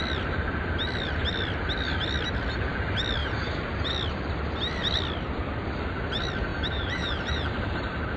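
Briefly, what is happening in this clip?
White woodpeckers calling over and over in short, sharp, arched notes, often several in quick succession: agitated territorial calling at a suspected rival woodpecker nearby.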